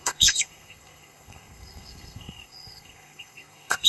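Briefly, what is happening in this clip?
Marmot whistling calls.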